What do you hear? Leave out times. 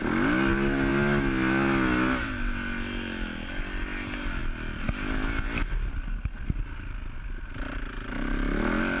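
Yamaha dirt bike engine under load, its revs climbing and dropping back in several surges as the rider works the throttle across rough ground, over a steady low rumble.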